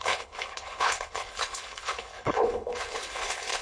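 Clear plastic bag crinkling and tearing as it is cut open with a knife and pulled apart by hand, in irregular crackles.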